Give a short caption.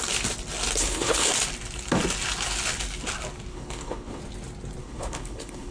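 Plastic trading-card holders and wrapping being handled: crinkling and rustling broken by a few sharp clicks and taps.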